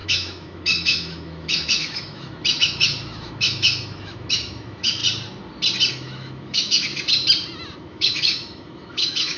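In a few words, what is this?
bird chick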